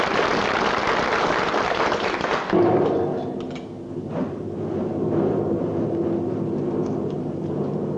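Stage-band accompaniment for a variety act. A loud, even wash of noise lasts about three seconds, then the band holds sustained chords.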